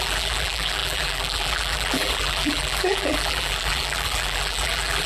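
Meat frying in oil in a cast iron skillet: a steady sizzling hiss with scattered small crackles and spits.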